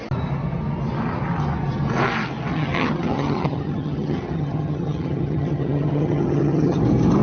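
NASCAR Xfinity stock cars' V8 engines running past on the track, the engine note rising and then falling as cars go by, once about two to three and a half seconds in and again near the end, over a steady engine rumble.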